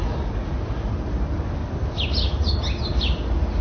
Short clip on my iPhone of chickadees in a tree on my street in Vancouver. Skytrain is way off in the distance briefly